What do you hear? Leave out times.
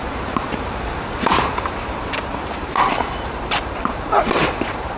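Tennis rally: a ball struck back and forth by rackets with sharp pops.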